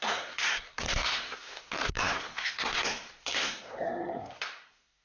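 Plastic bubble wrap twisted and wrung in the hands, its bubbles popping in a rapid, uneven run of sharp cracks. A short voice sound follows about four seconds in.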